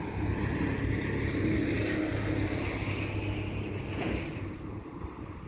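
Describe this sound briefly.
A road vehicle passes by.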